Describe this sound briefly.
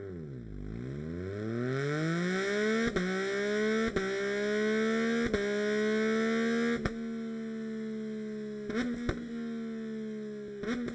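Yamaha MT-09's crossplane inline-three engine through an Akrapovič exhaust, revving. A quick blip rises and falls.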